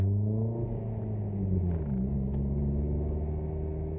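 Car engine heard from inside the cabin while driving: it pulls up in pitch, drops and picks up again at a gear change about one and a half seconds in, then runs steadily.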